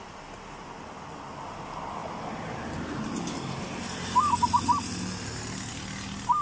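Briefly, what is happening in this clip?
Zebra dove cooing.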